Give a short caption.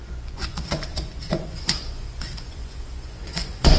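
Irregular light plastic clicks and knocks as a plastic 18650 cell-holder frame is pressed and worked down onto the cells by hand, with a handful of louder knocks spread through.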